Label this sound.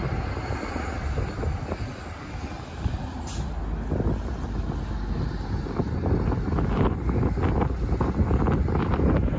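bus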